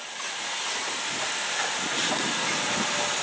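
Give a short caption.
LMS Stanier Black Five steam locomotive No. 5428 hissing steam steadily as it moves slowly past with its train.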